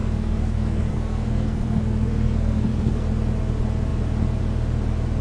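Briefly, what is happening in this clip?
Steady low mains hum and hiss from an old recording, in a pause with no recitation.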